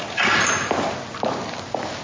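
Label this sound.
footsteps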